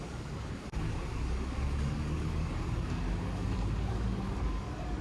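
Hong Kong double-decker electric tram running along its tracks, a steady low rumble and hum heard from on board. The sound briefly cuts out about a second in.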